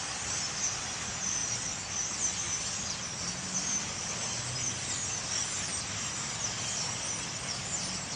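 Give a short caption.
Huge flock of blackbirds passing overhead: thousands of calls blending into one steady, high-pitched chattering din.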